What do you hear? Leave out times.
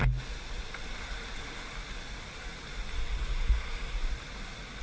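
Whitewater rapids rushing around a kayak, with low rumbling wind noise on the microphone.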